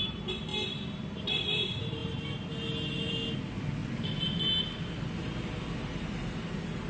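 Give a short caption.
Street traffic: passing motorbikes, scooters and auto-rickshaws under a steady low hum, with frequent short vehicle-horn toots.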